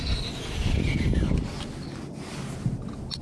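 Baitcasting reel spool whining as line pays out on a cast, the pitch falling as the spool slows. Two sharp clicks follow near the end, over a low steady hum.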